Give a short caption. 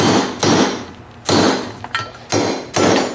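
Hammer striking a steel socket set on the outer race of a new sealed wheel bearing, driving it into the ATV's cast steering knuckle.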